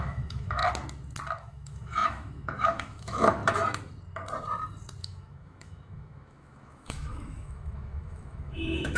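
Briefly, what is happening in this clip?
Kitchen utensils clinking and knocking against a kadai.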